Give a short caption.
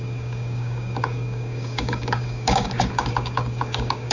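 Keystrokes on a computer keyboard while text is being edited: a few scattered clicks.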